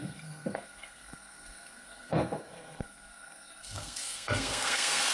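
Crêpe batter sizzling as it is ladled into a hot, oiled frying pan, swelling up about four seconds in and then staying loud. Before that, a single knock of the ladle in the batter bowl.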